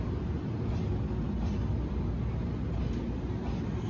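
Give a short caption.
Electric multiple-unit train rolling slowly along a station platform with a steady low rumble.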